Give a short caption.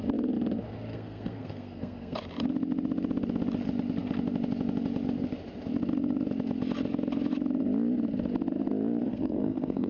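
Off-road motorcycle engine ridden over a rough, rocky trail, the throttle opening and closing so its pitch keeps rising and falling. Rattles and a few sharp knocks from the bike over the ground.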